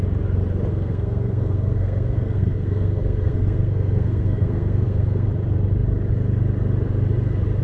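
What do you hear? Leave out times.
A motorcycle engine running steadily under way, with road and street noise.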